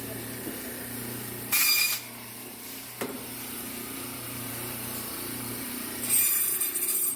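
Electric meat-and-bone band saw running, its motor giving a steady hum. There is a short harsh burst about one and a half seconds in and a single sharp knock about a second later. Near the end a longer harsh burst comes as the blade cuts into a whole rohu fish.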